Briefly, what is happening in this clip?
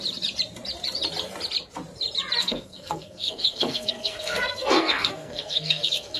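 Month-old kampung chicks peeping: many short, high chirps overlapping throughout.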